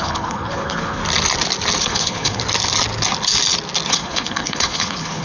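Plastic blister pack of a fishing lure crinkling and crackling as it is pulled open by hand, with irregular clicks and a few sharper snaps, the sharpest about four and a half seconds in.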